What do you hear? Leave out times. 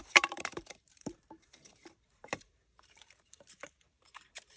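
Knife batoned through a stick of wood.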